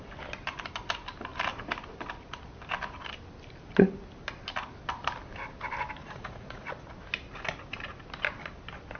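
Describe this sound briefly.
Light clicking and rattling of small plastic and metal parts of a WLToys 144001 RC buggy being handled as the rear drive shafts are pushed back into place.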